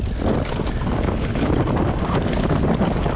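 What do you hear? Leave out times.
Wind rushing over the microphone, mixed with a mountain bike rattling down a rough dirt trail: tyres rolling over dirt and roots, with frequent knocks and clicks from the bike.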